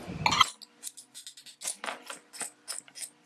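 A metal spoon clinking and scraping lightly against a glass mixing bowl as a quinoa salad is stirred: a string of faint, irregular clicks.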